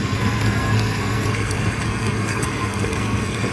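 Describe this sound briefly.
Food frying in a pot with a steady sizzle over a low hum, and a spoon clinking and scraping against the pot now and then while it is stirred.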